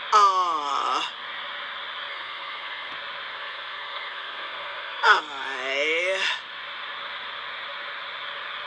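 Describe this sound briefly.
Steady hiss and low hum playing through a phone's speaker from the spirit-board app.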